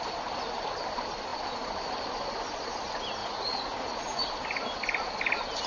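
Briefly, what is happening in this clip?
River water flowing steadily.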